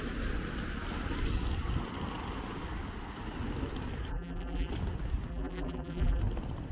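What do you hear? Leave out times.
Steady city traffic noise: a continuous low rumble and hiss of passing vehicles.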